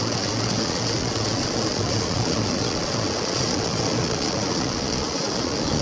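Steady jet roar of a Boeing 777-300ER's twin turbofans as the airliner passes low overhead on approach, with an even rushing hiss and a faint low hum and no change in level.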